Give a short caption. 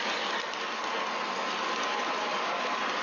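Lionel O-gauge model subway train running past.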